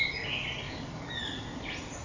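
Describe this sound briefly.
Several songbirds singing and calling, with chirps and quick trilled phrases, over a steady low background rumble.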